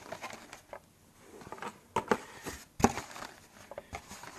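Clear plastic packaging tray and cardboard box being handled: scattered light taps, clicks and crinkles, the sharpest about three seconds in.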